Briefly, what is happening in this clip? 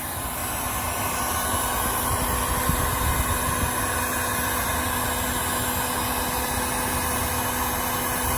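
Electric heat gun running steadily, its fan blowing with a faint steady hum, aimed at a muffler repair wrap to heat the patch.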